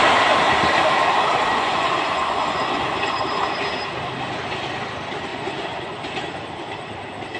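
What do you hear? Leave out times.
Passenger coaches of an express train running past at speed, their wheels rattling and clattering over the track.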